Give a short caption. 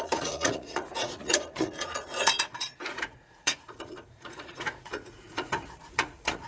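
Irregular metallic clicking and rattling from a 1949 Chevy 3100 truck's floor-mounted parking brake lever being worked and its metal retainer plate fitted around it at the floorboard, with a couple of short pauses.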